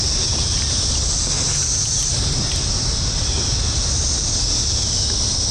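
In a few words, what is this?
cicadas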